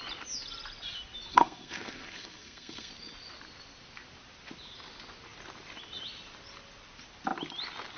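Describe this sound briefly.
Taro tubers dropped into a wooden bowl, knocking against the wood.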